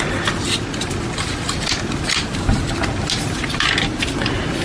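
Plastic parts of a Fansproject Revolver Core toy and its add-on armour clicking and rubbing as they are pressed and pushed together by hand: a few small sharp clicks spread irregularly over faint handling noise.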